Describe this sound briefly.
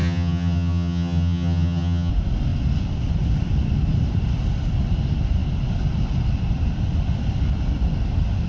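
Phosphate freight train's hopper wagons rolling away on the rails, a steady running noise that slowly fades as the train recedes around a curve.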